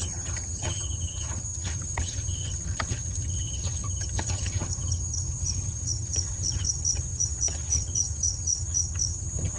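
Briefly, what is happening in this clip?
Insects chirring steadily at a high pitch.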